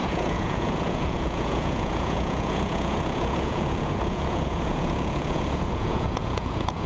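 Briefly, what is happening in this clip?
Go-kart engine running hard at racing speed close to the microphone, with other karts' engines around it and heavy wind buffeting on the microphone.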